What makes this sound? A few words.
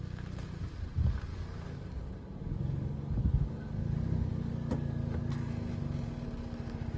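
vehicle engine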